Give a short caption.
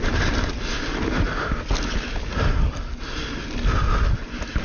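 Mountain bike riding down a bumpy dirt trail: tyres rolling on dirt and the bike rattling, with many sharp knocks over bumps, under wind buffeting the microphone.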